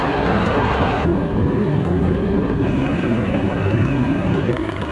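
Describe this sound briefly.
Steady background rushing noise with no voices, changing abruptly in level and tone several times as one ambient recording cuts to the next.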